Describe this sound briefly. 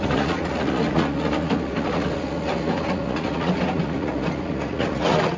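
Cat 428F backhoe loader's diesel engine running under hydraulic load as the backhoe digs, the engine note swelling a few times as the boom and bucket work. Scraping and clatter of the bucket against soil and stones.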